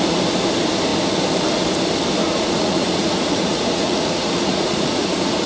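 Steady cabin noise inside a Boeing 757-200 on the ground: an even hum of the engines mixed with the hiss of the air conditioning.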